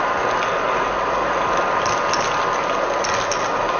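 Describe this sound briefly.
Xiaomi Mi Vacuum Cleaner Light handheld vacuum running: the motor spins up to a steady whine.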